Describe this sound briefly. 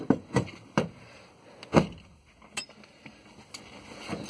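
A Cherokee Six passenger seat being set in and snapped into its floor fittings.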